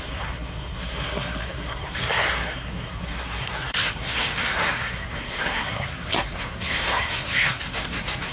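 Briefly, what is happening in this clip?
Wheaten terrier digging in beach sand: irregular scratching strokes of its paws in the sand.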